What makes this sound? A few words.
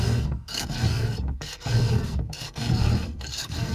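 chainsaw file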